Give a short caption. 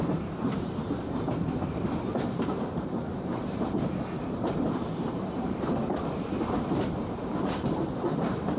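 Passenger coach of a steam-hauled heritage train running along the track: a steady rumble of wheels on rail.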